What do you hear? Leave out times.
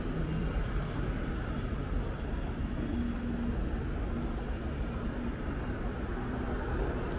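Steady low rumble of city street ambience, with faint brief voices in the background.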